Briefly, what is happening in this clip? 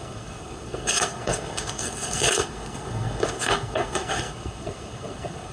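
A paper envelope being torn open by hand: a few scattered rips and crinkles.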